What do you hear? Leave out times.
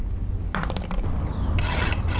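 Close-miked irregular wooden clicks, knocks and rubbing from hand weaving and spinning tools: the wooden parts of a backstrap loom and a drop spindle twirling on a hard floor.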